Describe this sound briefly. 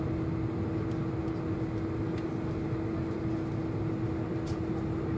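Jet airliner cabin noise heard from a window seat over the wing while taxiing: a steady engine hum at idle with one constant whine.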